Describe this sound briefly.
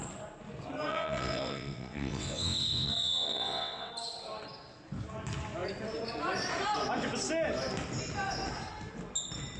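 Basketball game in a gymnasium: the ball bouncing on the hardwood court, a few short high squeaks of sneakers, and players and spectators calling out indistinctly, all echoing in the large hall.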